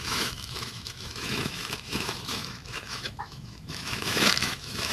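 Plastic sack crinkling and soil rustling under the hands as soil is packed in and the sack's rim is folded down: irregular handling noises, with louder crinkles near the end.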